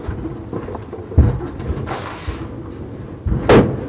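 Household belongings being packed up: a few knocks and thumps against wooden furniture, the loudest near the end, with a stretch of rustling in between.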